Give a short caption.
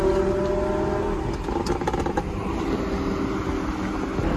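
Lamborghini Aventador SV's V12 engine running alongside, its pitch rising and falling with the throttle, heard from inside an accompanying car over road noise.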